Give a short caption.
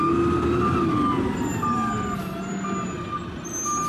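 Diesel garbage truck pulling away and turning, its engine revving up and easing off several times.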